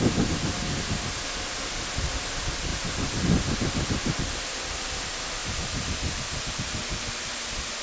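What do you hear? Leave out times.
Wind noise from riding a motorcycle at road speed: a steady rushing hiss on the camera microphone.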